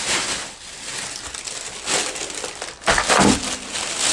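Thin plastic shopping bag rustling and crinkling as it is handled and pulled open, with a louder thump a little past three seconds in.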